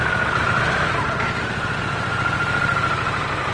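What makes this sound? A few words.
motorcycle engine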